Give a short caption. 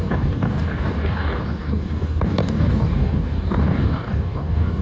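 Aerial fireworks shells bursting in the distance as sharp bangs.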